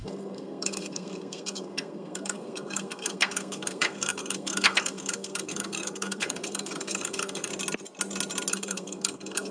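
A ratchet clicking in runs as an M20 thread chaser is wound into the NOx sensor boss on a diesel exhaust pipe and backed off again, cleaning up the threads. A steady low hum runs underneath.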